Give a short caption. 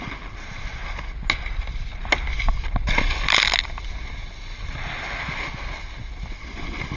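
Snowboard sliding and carving over packed snow, a steady scraping rush with wind buffeting the camera microphone. A few sharp knocks cut through it.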